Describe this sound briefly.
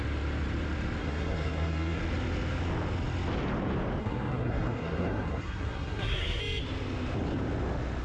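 Motorcycle running at road speed with a steady low rumble.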